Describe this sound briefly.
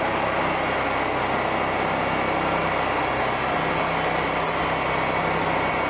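Small gasoline engine of a homemade bandsaw mill running steadily at speed, with a steady high whine, as the mill's band blade cuts along a log.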